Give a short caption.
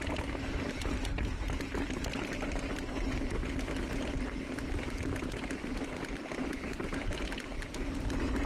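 Mountain bike being ridden over a rocky trail: wind rumbling on the microphone, tyres rolling over rock and dirt, and frequent clicks and rattles from the bike, over a steady hum.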